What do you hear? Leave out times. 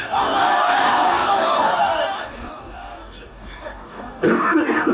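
A man's voice holding one long note through the PA.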